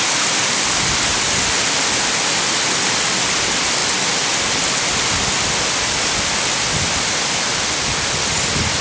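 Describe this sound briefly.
Small stream running over stones, a steady rushing hiss of water.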